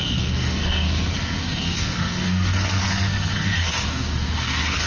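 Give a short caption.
A vehicle engine running steadily outdoors, with short bird chirps now and then over it.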